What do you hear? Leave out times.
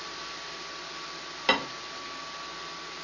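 Smokeless table grill's built-in extraction fans running with a steady whoosh and a thin, even whine.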